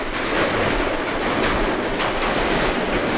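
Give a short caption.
Passenger train running at speed, heard from an open carriage door: a loud, steady clatter and rumble of wheels on rails while crossing a steel girder bridge.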